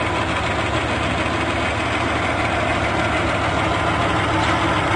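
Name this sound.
lathe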